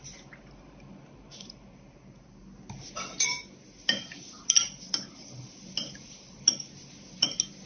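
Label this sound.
spoon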